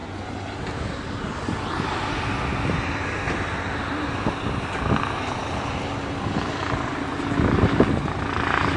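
Helicopter flying overhead: a steady low drone of its rotor and engine.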